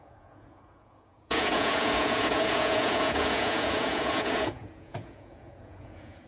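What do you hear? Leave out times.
Drum carder turning, its wire-toothed drums brushing through fibre with a steady scratchy whir.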